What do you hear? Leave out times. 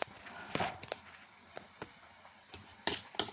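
Hand-mixing cake batter in a glass bowl: a utensil beating and scraping against the glass in quick, irregular clicks.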